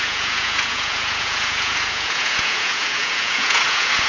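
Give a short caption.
Many battery-powered Takara Tomy Plarail toy trains running at once on plastic track: a steady, dense whirring and clattering of small motors and wheels, with a few scattered clicks.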